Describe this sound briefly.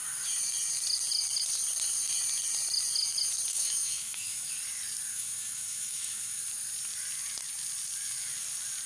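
Forest ambience: insects keep up a steady, high-pitched drone, with scattered bird chirps and a few sharp clicks.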